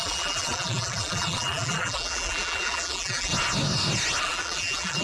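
Power drill driving a hole saw through a thick fiberglass boat deck: a steady motor whine over loud grinding, which cuts off suddenly at the end.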